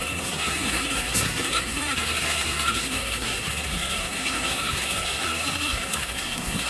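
Battery-powered 12-volt Kawasaki ride-on quad driving across grass, its electric drive motors and gearboxes giving a steady high whine.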